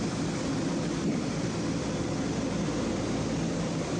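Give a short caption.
A compact Boschung S3 street sweeper runs with a loud, steady mechanical rush.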